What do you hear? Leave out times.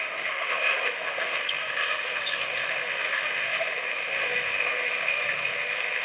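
Diesel engine of heavy earthmoving equipment running steadily at working speed.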